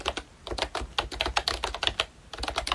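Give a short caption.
Typing on a ROYCHE Disney Mickey Mouse retro membrane keyboard with round typewriter-style keycaps.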